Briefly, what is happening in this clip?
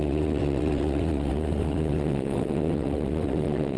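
Piper J3 Cub's four-cylinder opposed engine and propeller running at full power on the takeoff roll.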